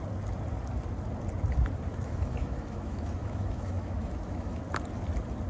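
Steady rain falling, a soft even hiss, over a low rumble of wind. Two sharp drop ticks stand out, one about one and a half seconds in and a louder one about four and a half seconds in.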